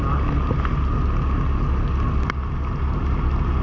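Boat engine running steadily with a low pulsing hum. A single sharp click comes about two and a half seconds in.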